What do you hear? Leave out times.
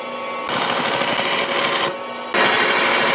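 Woodworking tools on wood: scattered light taps and knocks.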